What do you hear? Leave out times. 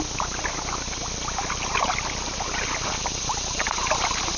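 Kayak paddle strokes.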